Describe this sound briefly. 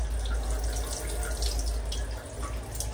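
Handheld shower head running, its spray pattering and dripping onto a small monkey's fur, a plastic stool and tiled floor and wall, with the echo of a small tiled bathroom.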